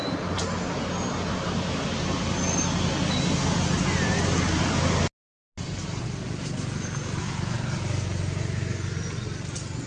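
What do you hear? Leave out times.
Motor traffic passing nearby.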